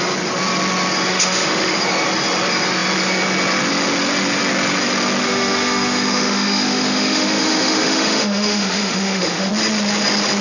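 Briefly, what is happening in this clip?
Tuned Renault Clio's engine heard loud from inside the cabin while the car is driven hard on a race track: the engine note climbs and drops back again and again as it accelerates through the gears and lifts for corners.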